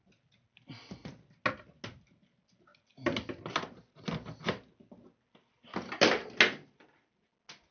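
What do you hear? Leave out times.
Cat litter scraped and pushed around by hand in a plastic litter box to cover an uncovered cat poop, in several short rough bursts with pauses between.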